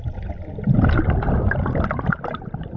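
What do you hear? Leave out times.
Scuba regulator exhaust bubbles heard underwater.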